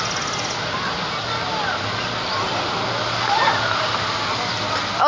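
Steady outdoor background noise with faint distant voices. A high, fast-pulsing buzz fades out about half a second in, and a nearby voice starts near the end.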